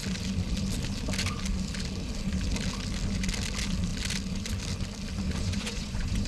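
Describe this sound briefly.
Wind rushing over a bike-mounted GoPro Session's microphone at about 20 mph, with tyres rolling on a packed gravel road and scattered small crackles and ticks of gravel.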